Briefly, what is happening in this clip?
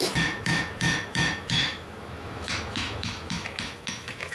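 Hand hammer striking glowing steel on an anvil: a run of sharp blows, fast for a stretch, with a ringing anvil tone.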